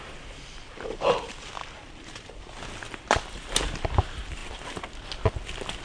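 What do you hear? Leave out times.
Footsteps pushing through thick undergrowth.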